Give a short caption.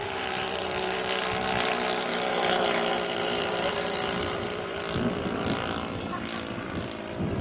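Saito FA-62 four-stroke glow engine of a model airplane in flight, turning a 13x6 propeller. It drones steadily.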